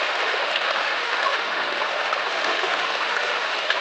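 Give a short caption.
Mountain stream running over rocks.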